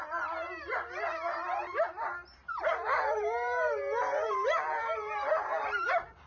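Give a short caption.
Wolfdogs and a wolf howling together in a chorus of overlapping, wavering howls.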